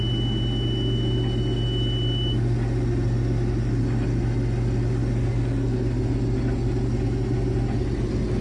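Combine harvester running steadily under load as heard from inside its cab, a deep even hum with machinery rumble, while it picks up a swath. A thin, steady high-pitched tone sounds over it and stops about two and a half seconds in.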